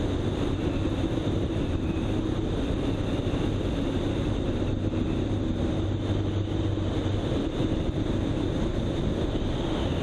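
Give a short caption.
Small airplane's engine droning steadily in flight, mixed with heavy wind rush over the microphone.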